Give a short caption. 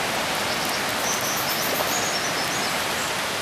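Heavy rain in a tropical forest.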